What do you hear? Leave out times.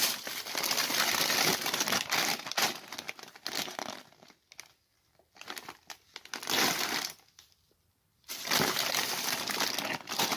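Plastic carrier bag and crisp packets rustling and crinkling as they are handled and pulled out of the bag, in bursts with a couple of short pauses.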